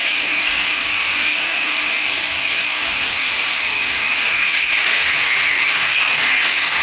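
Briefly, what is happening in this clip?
Amada HA-250 horizontal metal-cutting band saw running with its blade cutting through bar stock: a steady sawing hiss with several thin high ringing tones.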